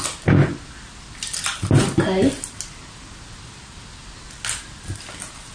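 Hands kneading a large, soft fluffy slime of glue, shaving foam and boric acid in a plastic bowl, giving a few short wet squelches, the loudest about half a second in and at about two seconds, with quieter handling between.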